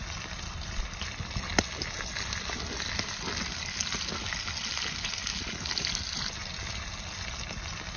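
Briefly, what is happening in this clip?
Bacon sizzling in a cast-iron skillet over an open campfire, a steady hiss with a few sharp pops.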